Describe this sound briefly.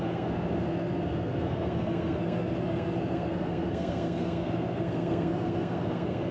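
Fiber cement board production line machinery running.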